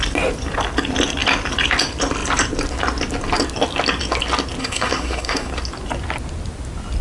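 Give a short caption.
Close-miked eating sounds: chewing and wet mouth smacks on soft tteokgalbi and fried egg, with metal chopsticks clicking against a ceramic plate. Many small clicks follow one after another.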